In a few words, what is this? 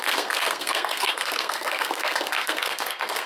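audience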